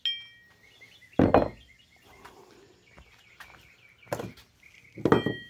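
Steel engine-stand mounting arms knocking against metal as they are handled and set in place: four separate knocks, the first and last with a short metallic ring.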